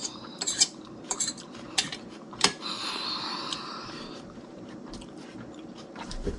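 A metal fork clinking and scraping in an escargot dish: a run of sharp clicks over the first few seconds, then a longer scrape about three seconds in, with chewing underneath.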